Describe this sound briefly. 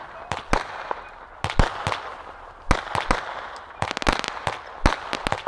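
Two consumer firework cakes firing.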